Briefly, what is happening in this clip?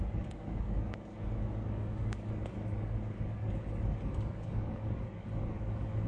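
Road noise inside a moving car's cabin: a steady low drone of engine and tyres on the highway.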